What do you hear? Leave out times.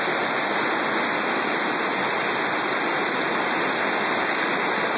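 Whitewater river rapids rushing steadily through a rocky gorge, a constant churning of fast water.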